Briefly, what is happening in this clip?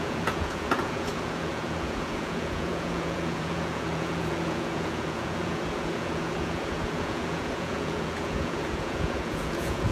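A fan's steady hum.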